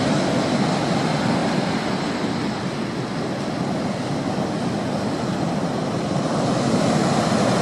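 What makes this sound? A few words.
noise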